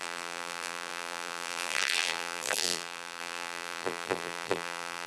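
Hands handling a copper heat-pipe CPU heatsink: two short noisy rushes about one and a half seconds in, then three light clicks near the end.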